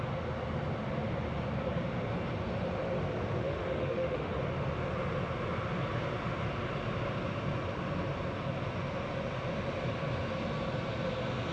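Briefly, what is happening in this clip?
Jet airliner's turbofan engines running steadily.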